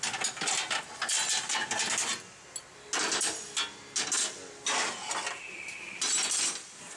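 Sheet-metal sliding guard doors on a Tsugami BS-20II CNC Swiss lathe's enclosure being slid and handled, making a series of irregular metallic clattering scrapes and knocks in short bursts. A brief high steady tone sounds about three-quarters of the way through.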